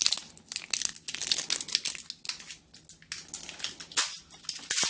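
Clear plastic wrapping crinkling and crackling in irregular bursts as it is pulled off a space heater's power plug and cord by hand.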